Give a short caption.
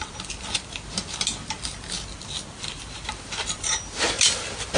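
Light metal clicks and clinks of a lever-type valve spring compressor being handled and repositioned on an engine cylinder head: scattered single taps.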